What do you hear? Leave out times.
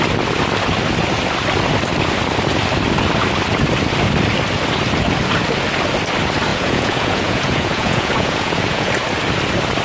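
Steady rain falling, an even hiss with scattered small raindrop ticks.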